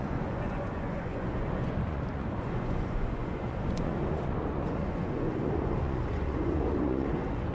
Ecluse de Marchienne, Charleroi, België - Ecluse de Marchienne
Boat passing through the canal lock, geese protesting loudly
Charleroi, Belgium